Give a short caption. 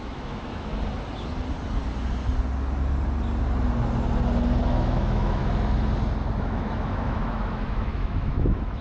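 Road traffic: a motor vehicle passing close.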